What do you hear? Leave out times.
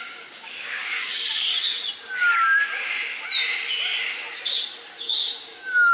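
Parrot calls: short whistled calls that fall in pitch, repeated at irregular intervals.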